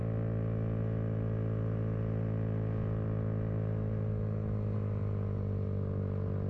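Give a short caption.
A 2017 Kawasaki Z125's 125 cc single-cylinder four-stroke engine running steadily.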